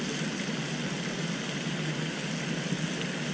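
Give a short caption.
Steady rush of falling water from a pond fountain, with a few faint ticks.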